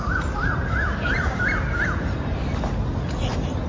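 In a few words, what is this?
bird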